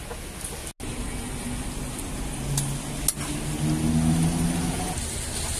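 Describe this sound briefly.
Chicken hearts and peppers sizzling in a frying pan as they are stirred with a wooden spoon, with a few light knocks of the spoon on the pan.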